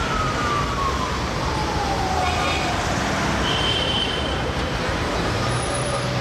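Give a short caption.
Traffic noise of a convoy of cars and SUVs driving past on a city street.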